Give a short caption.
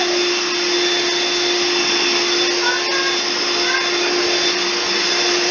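Small handheld vacuum cleaner running steadily with a constant whine as it is moved over a rug.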